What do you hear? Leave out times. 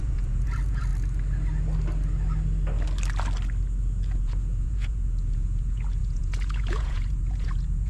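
Low, steady engine rumble of a large container ship passing on the water, with scattered light clicks and knocks over it.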